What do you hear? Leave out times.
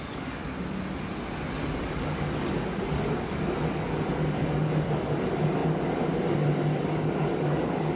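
R62A subway train pulling out of the station.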